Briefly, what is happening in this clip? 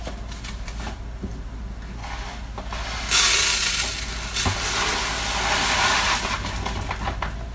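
Kitchen handling sounds: scattered clicks and knocks of utensils and containers.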